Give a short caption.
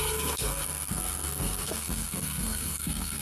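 E-bike hub motor spinning under throttle on a controller test: a steady hum and whine, with a few sharp clicks from handling the controller wiring.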